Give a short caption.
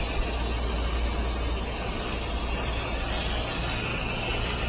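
Washing machine running underneath: a steady low hum from its motor and belt drive.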